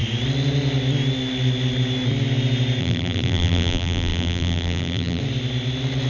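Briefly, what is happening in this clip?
Syma X1 quadcopter's four small coreless motors and propellers whining, heard close up through a camera mounted on the drone. The pitch wavers up and down as the throttle changes.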